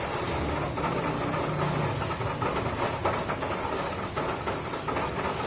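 Steady background noise with a low, engine-like rumble, a little stronger a half to two and a half seconds in.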